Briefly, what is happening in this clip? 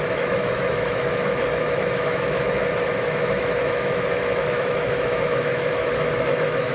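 Milling machine switched on with a click.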